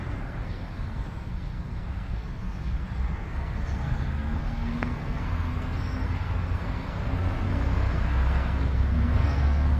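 Outdoor background: a low rumble that grows louder about seven and a half seconds in, with a few faint, high, short bird chirps.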